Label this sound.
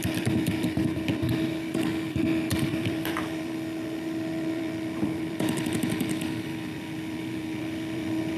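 computer keyboard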